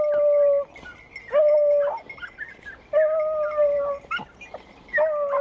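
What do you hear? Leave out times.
Hunting dog baying.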